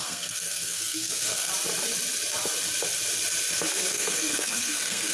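Chopped tomato, onion and bell pepper sizzling as they drop into hot olive oil in a pot, a steady hiss that grows a little louder about a second in. A few light clicks of a spoon scraping them off a cutting board.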